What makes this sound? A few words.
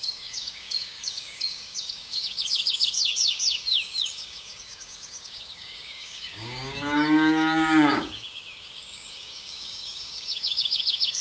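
cow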